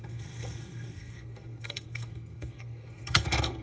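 Bic Wite-Out correction tape roller drawn across a planner page, making light scattered clicks, with a cluster of louder sharp taps about three seconds in. A steady low hum runs underneath.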